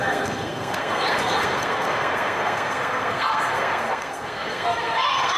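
Players and spectators shouting and calling out in an indoor sports hall over a steady background din. A louder, higher-pitched shout comes near the end.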